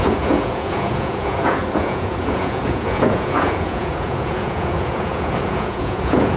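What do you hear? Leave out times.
Tram running along its line, heard from the driver's cab: a steady rumble of motor and wheels on rail, broken by irregular clicks and knocks as the wheels pass over rail joints.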